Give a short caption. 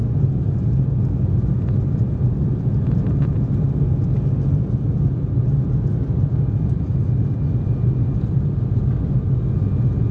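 Steady low roar inside the cabin of an Embraer 190 airliner climbing after takeoff: its two GE CF34-10E turbofan engines and the air rushing past the fuselage.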